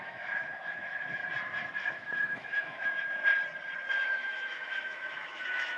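Model J-10 jets' turbine engines whining in flight: one steady high tone over a rushing hiss, dropping slightly in pitch near the end.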